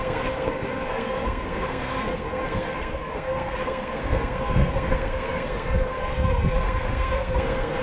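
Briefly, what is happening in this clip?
Wind buffeting the action camera's microphone while riding a bicycle, in uneven low gusts, over a steady hum from the rolling bike.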